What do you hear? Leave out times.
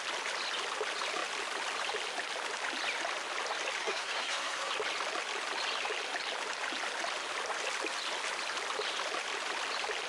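Running water: a stream flowing steadily, with many small splashes.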